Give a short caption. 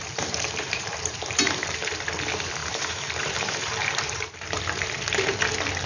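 Chicken wing pieces coated in cornstarch frying in hot oil in a pan, with a steady sizzle and crackle of the oil and a couple of brief clicks.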